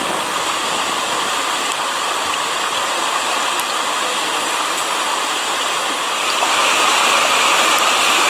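Mountain stream running steadily. About two-thirds of the way in the water sound grows louder as a metal cup is dipped and rinsed and water pours out of it.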